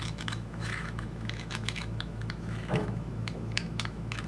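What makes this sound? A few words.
eyeshadow scraping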